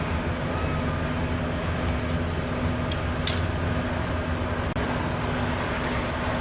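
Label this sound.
traffic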